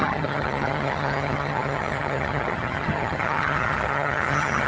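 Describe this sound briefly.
Kobelco 380XD excavator's diesel engine running steadily under load as the machine swings and works its hydraulics.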